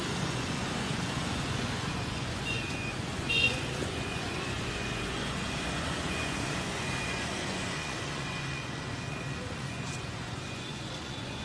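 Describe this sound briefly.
Street traffic with motorbikes and cars passing: a steady rumble of engines and tyres.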